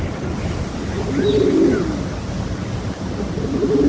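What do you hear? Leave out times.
Birds calling.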